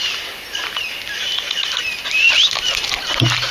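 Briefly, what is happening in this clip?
Wild songbirds singing and chirping, many short overlapping calls and quick rising and falling notes throughout.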